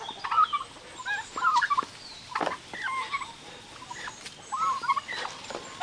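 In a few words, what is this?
turkey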